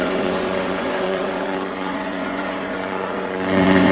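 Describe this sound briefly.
Motorised insecticide fogging machine running with a steady, buzzing engine drone.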